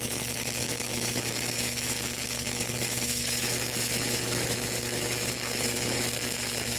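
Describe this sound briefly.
High-voltage electric arc burning into a pumpkin's skin from a probe tip, with its power supply: a continuous loud electrical buzz with a steady low hum and high whining tones above it.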